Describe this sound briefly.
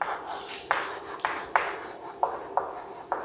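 Chalk writing on a blackboard.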